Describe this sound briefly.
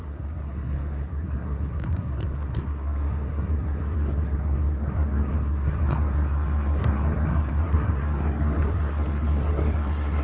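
Outdoor ambience: a steady low rumble with a hiss of noise above it that slowly grows louder, with a few faint clicks.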